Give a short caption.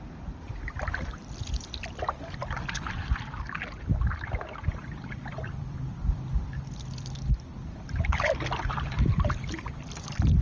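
Wooden canoe paddle dipping and pulling through calm lake water, with soft splashes and trickles and occasional knocks against the canoe's hull.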